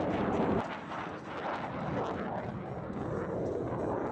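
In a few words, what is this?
airplane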